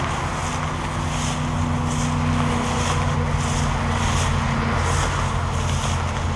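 Footsteps swishing through tall dry grass at an even walking pace, about four steps every three seconds, over a steady low hum.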